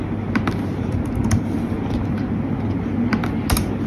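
Computer keyboard being typed on: irregular scattered key clicks, with a louder pair of clicks near the end.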